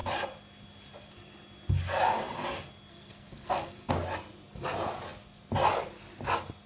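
Spatula scraping and pushing thick, crumbly besan and ghee around a nonstick pan in a series of short strokes, roughly one a second. The chickpea flour is being kept moving while it roasts so it won't catch on the bottom.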